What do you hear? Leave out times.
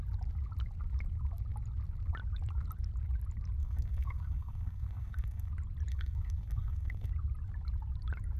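Shallow river current flowing over rocks, heard underwater: a steady low rumble with a fainter wash above it and faint, scattered ticks.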